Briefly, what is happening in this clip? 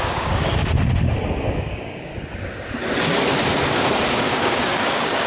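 Small sea waves breaking and washing over a pebble shore, with wind buffeting the microphone.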